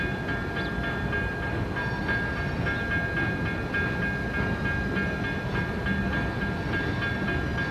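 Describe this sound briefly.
CNR 2-8-0 steam locomotive #2141 rolling slowly in with its train, giving a steady rumbling running noise. Several thin, steady high ringing tones sit over the rumble.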